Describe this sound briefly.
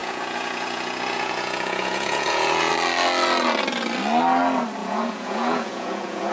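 Goldwing Corvus Racer 120cc model aerobatic plane's two-stroke petrol engine and propeller in flight.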